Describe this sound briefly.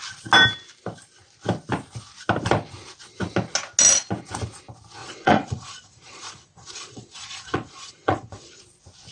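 Hands massaging a spice rub into a raw pork neck in a stainless steel bowl: irregular knocks, slaps and scrapes of the meat and hands against the metal bowl.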